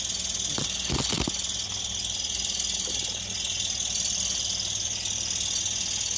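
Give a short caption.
2003 Toyota Yaris idling, heard from underneath the car, with a continuous high-pitched chirping over the low engine rumble; the cause of the chirp is unknown.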